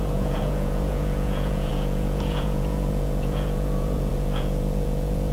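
A steady low hum made of several fixed tones, with faint short high chirps or clicks about once a second.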